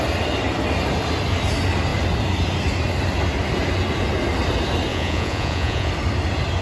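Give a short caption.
A long Florida East Coast Railway freight train rolling past, a string of refrigerated boxcars and double-stacked intermodal container cars. It makes a steady, loud, deep rumble and rattle of steel wheels on the rails that goes on unbroken.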